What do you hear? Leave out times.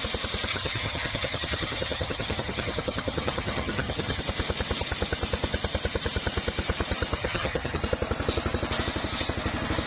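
Engine-driven homemade circular saw bench running steadily while its blade rips a teak log lengthwise into boards, with the engine's rapid, even firing under the hiss of the cut.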